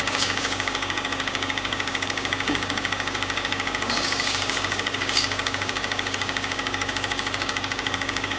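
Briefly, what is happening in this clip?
Home-movie film projector running: a steady mechanical whirr and clatter over a constant hum, with a few faint clicks.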